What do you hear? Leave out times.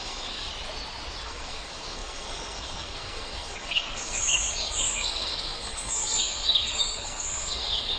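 Small cage birds, canaries and finches, chirping in quick high notes that come in three bouts over a steady background hiss.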